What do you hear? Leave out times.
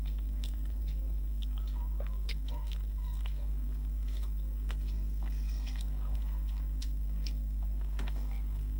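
Close-up chewing and biting of rice and mutton curry eaten by hand, many small wet mouth clicks and smacks, over a steady low electrical hum.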